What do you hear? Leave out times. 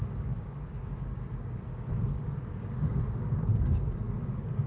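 A car driving along a road: a steady low rumble of tyres and engine, with faint scattered ticks.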